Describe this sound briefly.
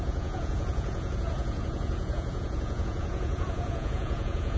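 Heavy truck's diesel engine running.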